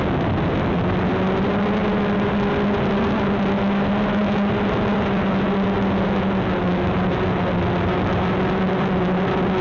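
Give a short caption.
Electric motor and propeller of a small FPV model aircraft, heard close up from its onboard camera microphone. A steady, loud hum whose pitch dips and rises a few times as the throttle changes.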